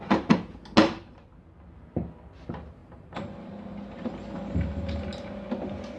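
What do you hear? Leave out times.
Knocks and clicks as the front cover of a Samsung CLP-365 colour laser printer is swung shut and latched.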